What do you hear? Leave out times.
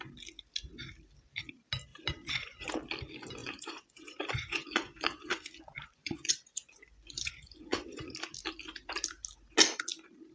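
Wet mouth sounds of a person eating rice and chili sauce by hand: chewing and lip smacks, with sticky squishes as fingers gather sauced rice from the plate. Many short sharp clicks are scattered throughout.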